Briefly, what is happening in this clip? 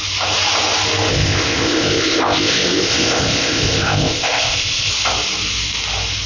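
Onion-tomato masala sizzling in a nonstick frying pan while a wooden spatula stirs and scrapes through it.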